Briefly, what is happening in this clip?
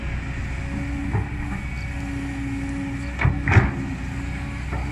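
Kobelco SK200 hydraulic excavator's diesel engine running steadily as it digs, with a humming tone that comes and goes.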